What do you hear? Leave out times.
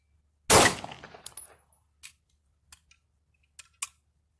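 A home-made 3D-printed pistol being test-fired.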